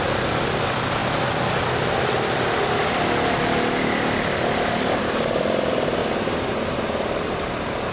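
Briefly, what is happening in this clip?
Vehicles (pickup trucks, motorbikes, motorised tricycles) driving through floodwater on a road: engines running and tyres pushing through and spraying water, over a loud, steady rushing noise.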